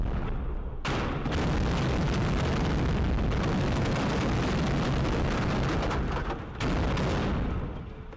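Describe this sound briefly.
Cluster-bomb submunitions exploding close by, loud enough to overload the microphone.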